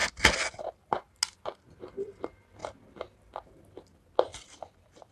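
Close-miked biting and chewing of a dry block of white khadi, an edible chalky clay: loud crunches right after the bite, then a string of small crisp crunches as it is chewed, with another loud crunch about four seconds in.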